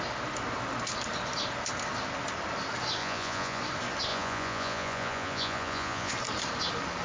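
Hand pruners snipping twigs on a red balete (Ficus virens) bonsai: a few sharp clicks, a group of three between one and two seconds in and the loudest cluster about six seconds in, over a steady hiss with short high chirps behind.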